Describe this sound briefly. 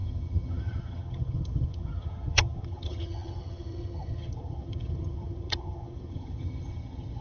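A spinning rod and reel being fished from a boat.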